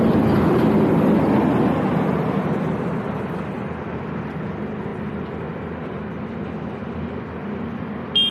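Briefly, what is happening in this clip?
Road traffic passing on a highway.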